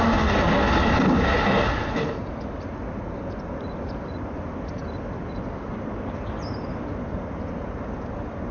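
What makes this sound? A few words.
freight train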